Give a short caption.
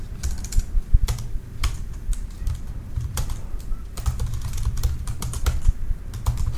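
Typing on a computer keyboard: a continuous run of key clicks.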